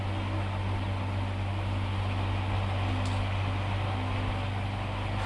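A steady low mechanical hum under a constant hiss. A faint click comes about three seconds in and a short scrape about five seconds in, as metal engine parts are handled.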